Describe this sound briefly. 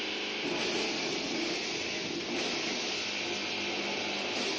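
Small electric corn sheller running steadily under load, ears of corn being fed through it: a constant motor hum under a dense rattling hiss of kernels and cobs passing through the machine.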